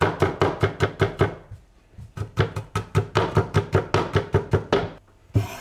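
Chef's knife chopping quickly on a cutting board, about six even strokes a second, in two runs with a short pause about one and a half seconds in.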